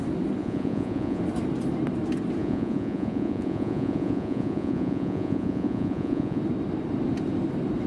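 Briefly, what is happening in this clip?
Steady cabin noise of an Airbus A350-941 on takeoff, its two Rolls-Royce Trent XWB-84 engines at takeoff power. The sound is a dense, even noise with a thin steady tone over it and a few faint clicks.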